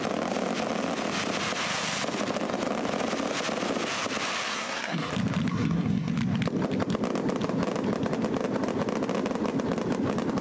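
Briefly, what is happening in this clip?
Daylight fireworks display: a rapid run of bangs and crackles.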